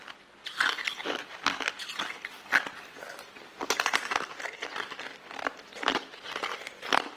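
Close-up eating sounds: irregular crunchy bites and crackling chews of translucent purple moulded domes, with a quick cluster of crunches about three and a half seconds in and single loud crunches near the end.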